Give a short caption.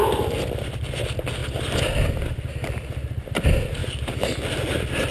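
KTM 300 EXC's single-cylinder two-stroke engine idling steadily, with a few knocks and clicks.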